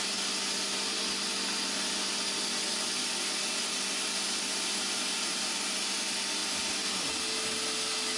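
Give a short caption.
Upright vacuum cleaner running over carpet, a steady loud hum and rush of air.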